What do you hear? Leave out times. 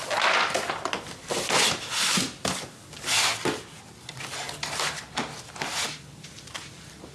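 Papers and books being handled at a desk.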